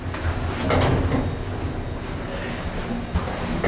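2007 ThyssenKrupp hydraulic elevator starting its run, heard from inside the cab: a single thump about a second in, then a steady running noise as the car travels.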